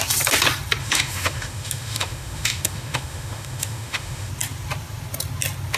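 Pages of a paperback activity book being flipped by hand: a string of light paper flicks and rustles over a steady low hum.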